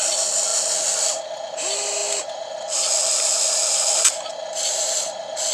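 Radio-controlled excavator's small electric motors and gearboxes whirring in repeated short runs as the boom, bucket and swing move, over a steady hum. A single sharp click about three and a half seconds in.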